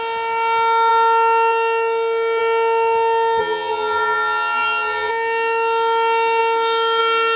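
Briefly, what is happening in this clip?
American Signal ASC T-128 rotating outdoor warning siren sounding its steady full-alert test signal: one long held pitch that swells and fades a little as the turning horn sweeps round.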